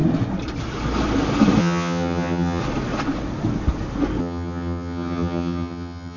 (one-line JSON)
{"title": "Fleury, France - Saint-Pierre-la-Mer", "date": "2021-12-26 15:50:00", "description": "recording in the rocks ( Saint-Pierre-La-Mer", "latitude": "43.18", "longitude": "3.19", "timezone": "Europe/Paris"}